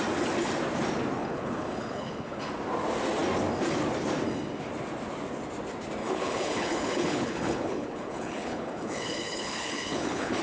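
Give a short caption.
CSX freight train rolling by, its steel wheels clattering rhythmically over the rail joints.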